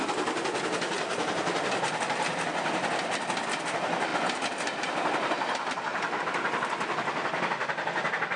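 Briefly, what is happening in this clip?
Steam locomotive hauling a train of coaches passing close by at speed.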